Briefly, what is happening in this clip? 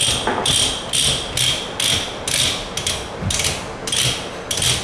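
Hand ratchet pipe threader (die stock) being worked back and forth to cut a thread on a pipe held in a vise.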